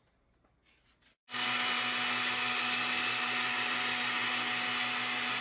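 Chiles frying in hot oil in a pan: a loud, steady sizzle with a low hum under it, cutting in abruptly about a second in.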